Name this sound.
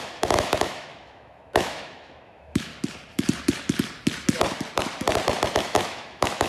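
fireworks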